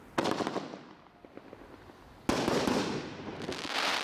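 Consumer aerial fireworks cake firing: a sharp bang about half a second in, trailing off in a spatter of small pops, then a second bang at about two and a half seconds followed by a dense spatter of pops that swells again near the end as the shell breaks into white crackling stars.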